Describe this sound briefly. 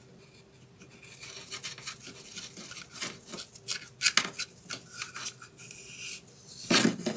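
Small clicks and scratches of hands and a small screwdriver working wires into the plastic switch of a Bosch GWS 7-125 angle grinder.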